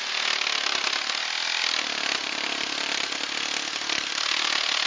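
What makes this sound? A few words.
reciprocating saw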